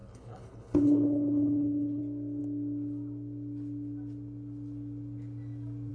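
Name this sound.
temple bell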